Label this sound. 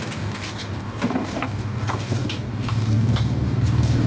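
knife chopping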